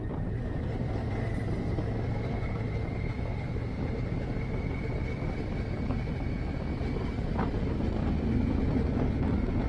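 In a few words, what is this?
motorcycle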